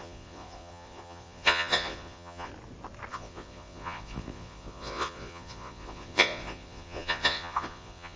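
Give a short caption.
Close-up eating sounds: chewing a mouthful of mutton biryani, with several sharp clicks and scrapes of a metal spoon on the plate.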